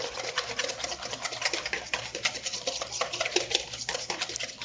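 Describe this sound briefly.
Wire balloon whisk beating thick homemade mayonnaise in a stainless steel bowl.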